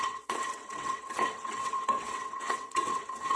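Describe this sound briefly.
Spatula stirring makhana (fox nuts) and curry leaves around a frying pan with a little oil: repeated irregular scrapes and clicks against the pan as the puffed seeds tumble.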